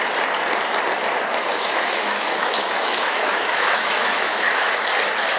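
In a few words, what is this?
applause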